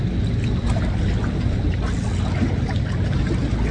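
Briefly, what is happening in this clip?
An engine running steadily with a low, even hum, and a few faint ticks over it.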